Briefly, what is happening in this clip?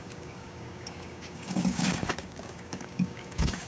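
Scattered light taps of a ring-necked dove pecking egg mash from a small glass bowl, and the bowl being handled in a cardboard box strewn with seed.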